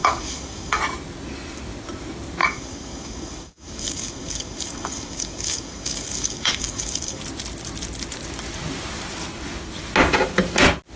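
Wooden spatula and spoon scraping and tapping fried rice out of a non-stick frying pan into a ceramic bowl: a few sharp knocks and clinks with short gaps between, and a louder cluster of knocks near the end.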